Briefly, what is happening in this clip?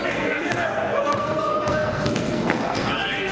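Indoor basketball game sounds: a basketball bouncing on the gym floor under indistinct shouting from players, echoing in the hall.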